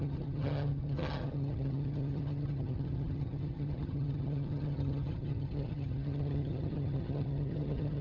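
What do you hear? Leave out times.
Open sportsman dirt modified's small-block V8 running at low speed, heard from on board at close range, with light throttle changes.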